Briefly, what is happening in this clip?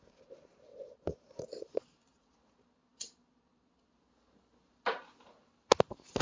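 Handling noise from a phone held in the hand: scattered clicks, knocks and small ticks.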